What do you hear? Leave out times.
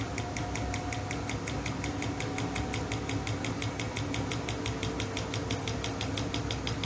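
Siemens front-loading washing machine running its wool wash, the drum turning with a rapid, even clicking over a low motor hum.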